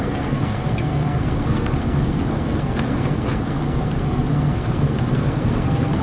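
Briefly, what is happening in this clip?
Car engine and tyre noise heard from inside the cabin.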